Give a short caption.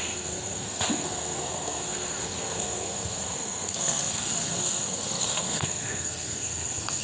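Steady high chirring of crickets, with scattered light clicks and taps of a small spoon against a miniature steel pot as the mixture is stirred.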